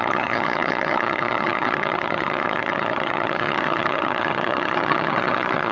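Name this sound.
boat motor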